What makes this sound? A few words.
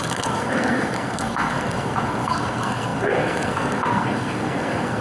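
turkey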